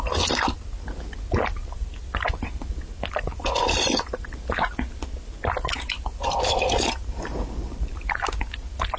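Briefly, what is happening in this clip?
Close-miked mouth sounds of drinking from a glass cup: many small wet clicks and swallows.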